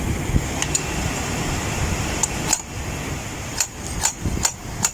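Metal spanner clicking against a pipe fitting as it is worked to loosen the water outlet line: a few scattered clicks, then a run of sharp metallic clicks about two a second in the second half.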